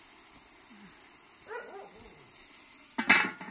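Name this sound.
pot lid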